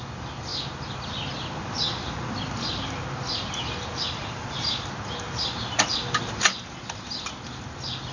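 A bird singing a series of short, falling chirps, about two a second, over a steady low hum. Two sharp knocks come about six seconds in.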